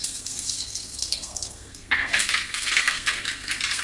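Mustard seeds popping and crackling in hot oil in a kadai: scattered pops at first, then a louder, denser sizzling crackle from about two seconds in as the seeds splutter.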